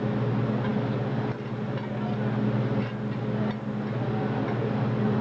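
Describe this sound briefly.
Metal spatulas scraping and tapping on a steel teppanyaki griddle as diced meat and vegetables sizzle. It runs over a steady low hum, with scattered sharp taps.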